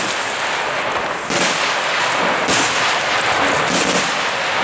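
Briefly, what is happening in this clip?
Aerial firework shells bursting in rapid succession.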